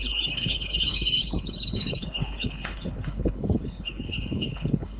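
Eurasian jay fledgling calling: a high, buzzy, rapid chatter in two stretches with a pause about halfway through. Soft knocks and scuffs sound underneath.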